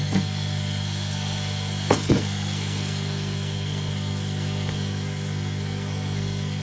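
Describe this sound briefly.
A steady low electrical hum, with a few light clicks and knocks in pairs.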